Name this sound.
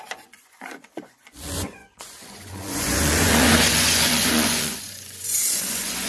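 pressure washer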